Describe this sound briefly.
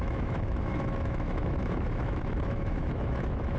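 Steady riding noise from a two-wheeler on the road, heard through a helmet-mounted microphone: a continuous low rumble of engine, tyres and wind with a few faint steady tones.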